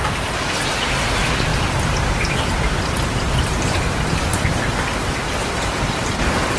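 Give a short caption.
Steady heavy rain falling.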